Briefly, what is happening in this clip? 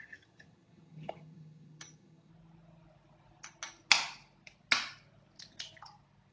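Eggs being cracked with a steel spoon over a small steel cup: scattered sharp taps and clicks of metal on eggshell.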